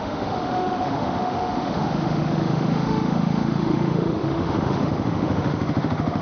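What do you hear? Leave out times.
Small engines of auto rickshaws and motorcycles running as they drive through shallow floodwater, with water splashing around the wheels. The engine sound swells and fades as each vehicle passes.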